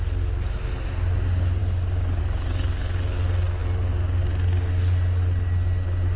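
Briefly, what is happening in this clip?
Eurocopter EC725 / Helibras H-36 Caracal twin-turbine helicopters running on the ground with rotors turning: a steady deep rotor beat under turbine whine.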